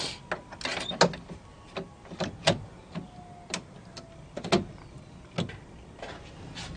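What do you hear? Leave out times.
Plastic interior door handle housing of a 1999 Chevy Tahoe clicking and knocking as it is pushed and wiggled into the door frame, its tabs catching against the frame. The clicks are irregular and sharp, with a few louder knocks.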